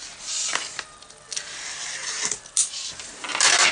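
Cellophane shrink wrap on a cardboard box being worked at with a small plastic box opener: a few light clicks and taps, then a short burst of plastic crinkling near the end.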